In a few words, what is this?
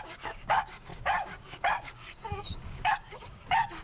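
dog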